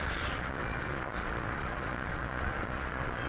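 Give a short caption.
Osaka Metro subway train running through a tunnel, heard from inside the front car.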